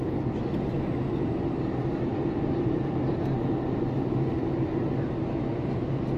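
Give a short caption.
Steady cabin noise of a Boeing 747-400 in flight, heard inside the passenger cabin: an even rush of engine and airflow noise with a steady low hum underneath.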